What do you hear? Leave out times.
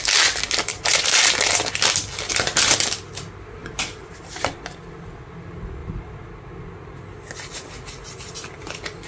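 Foil wrapper of a Pokémon trading card booster pack crinkling as it is handled and torn open.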